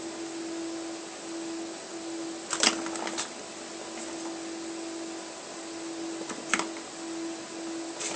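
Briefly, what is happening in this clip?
Plastic ball clattering in a circular plastic track toy as a cat bats at it: four short bursts of clicks and knocks, over a faint steady hum.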